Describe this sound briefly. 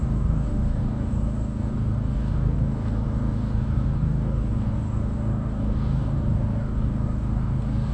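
Steady drone of an electric RC model airplane's motor and propeller in flight.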